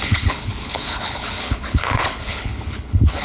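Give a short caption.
Pages of a picture book turned by hand: paper rustling and sliding in short, irregular strokes.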